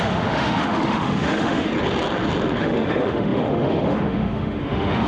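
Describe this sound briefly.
Blue Angels F/A-18 Hornet twin jet engines at takeoff power as the jets take off and pass low.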